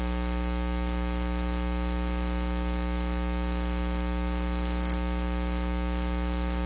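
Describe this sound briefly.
Steady electrical mains hum and buzz: a low drone with a stack of higher overtones, unchanging throughout.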